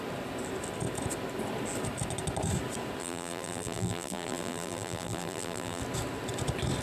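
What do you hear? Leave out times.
Hot soldering iron tip scraping along a memory RAM stick's edge connector, the gold contact fingers snapping loose in irregular sharp clicks and scratches as the heat frees them from the board, with small gold flakes dropping onto cardboard.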